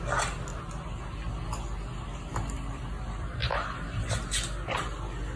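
A few soft, scattered clicks and taps from handling battery charger crocodile clamps and cables, the sharpest about three and a half and four and a half seconds in, over a faint steady low hum.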